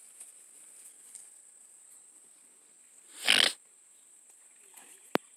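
A cow gives one short, loud snort, a forceful breath out, about halfway through, followed near the end by a single sharp click. A steady high-pitched insect drone sits underneath.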